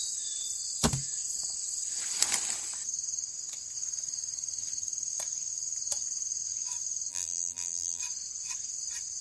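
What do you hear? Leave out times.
Insects shrilling steadily in a high, continuous drone.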